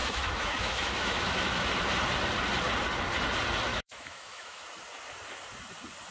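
Storm wind buffeting the phone's microphone in heavy rain, a loud, low, rumbling rush. It cuts off abruptly about three and a half seconds in, giving way to a much quieter steady rushing of rain and floodwater.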